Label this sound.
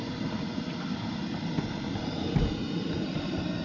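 rumble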